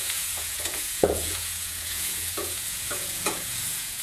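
Chopped banana blossom sizzling as it is sautéed in hot oil in a metal kadai, with a metal ladle stirring it and knocking and scraping against the pan several times. The sharpest knocks come at the very start and about a second in.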